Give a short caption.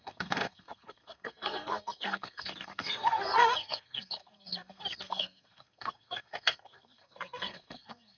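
A flock of black-meat chickens clucking softly while they feed, with many short taps of beaks pecking at the grain and the feed sacks. The clucking comes and goes.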